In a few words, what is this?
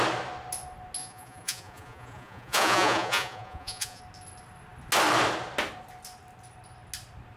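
pistol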